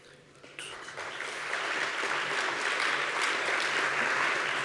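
Audience applauding: after a near-quiet moment, clapping starts about a second in, builds quickly and holds steady.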